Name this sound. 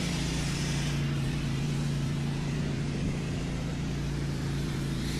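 engine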